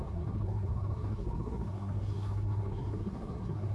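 Outboard motor running steadily at low speed on an inflatable raft, still warming up. The hull is moving in displacement mode, not yet planing.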